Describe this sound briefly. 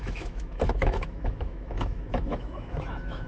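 Small clicks, taps and rustles of a plastic payment card and card wallet being handled, over the low steady hum of the car idling, heard from inside the cabin.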